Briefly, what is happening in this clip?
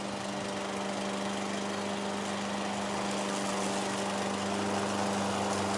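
Petrol engine of an MTD 53SPKV HW Advance self-propelled lawn mower running steadily in a mowing test after repair. It runs evenly, without misfiring.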